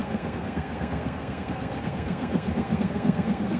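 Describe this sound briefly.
Red colored pencil shading on copy paper: faint, continuous scratching of repeated pencil strokes.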